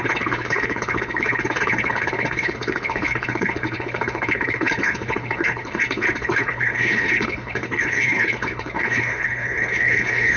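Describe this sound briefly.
Jet aquarium gravel vacuum sucking tank water through its hose, making a steady weird noise.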